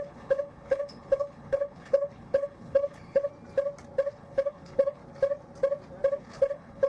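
A traditional carding bow being worked over a pile of loose cotton, its string struck in a steady rhythm of about three strokes a second. Each stroke is a sharp snap with a short ringing twang.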